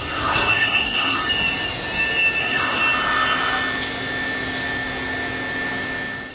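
Nankai Koya Line electric train moving through the station, its steel wheels squealing against the rails in wavering high screeches over the running noise, with a steady high whine beneath. The sound fades out near the end.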